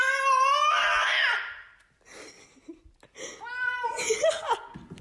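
A cat yowling: one long wail of about a second and a half at the start, then a shorter yowl about three seconds in.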